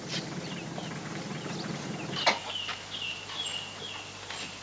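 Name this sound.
bird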